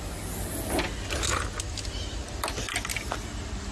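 A few light metal clicks and clinks of hand tools being handled, over a steady low hum.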